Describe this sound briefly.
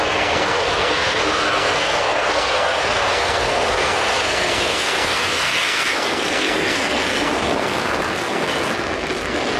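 An Avro Vulcan bomber's four Rolls-Royce Olympus turbojets at takeoff power: a loud, steady jet noise through the takeoff roll and climb-out.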